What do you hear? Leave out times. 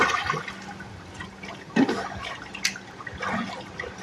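Pool water splashing and sloshing as children swim at the pool's edge, in a few irregular bursts, with a faint steady hum underneath.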